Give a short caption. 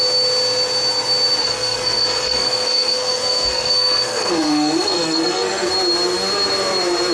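Upright bagless vacuum cleaner running with a steady high whine, its motor pitch wavering and dipping as it is pushed over rugs.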